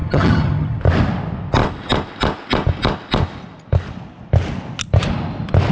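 A shot-timer beep, then about a second and a half later six rapid shots from a Glock 45 9mm pistol, roughly a third of a second apart, drawn from concealment: a Bill Drill string of about three seconds. Softer, steadily spaced gunshots from other shooters on the range sound throughout.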